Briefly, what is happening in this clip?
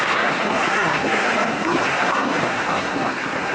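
Lake water splashing and trickling as hands and arms are washed in it, an irregular stream of small splashes.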